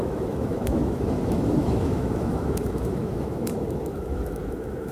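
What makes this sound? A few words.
thunderstorm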